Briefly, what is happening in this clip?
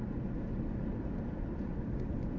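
Steady road and engine noise heard from inside a moving car.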